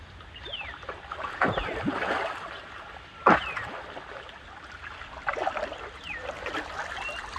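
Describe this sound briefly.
Water splashing from a swimmer's strokes in a river: irregular splashes and sloshes, with a few sharper ones.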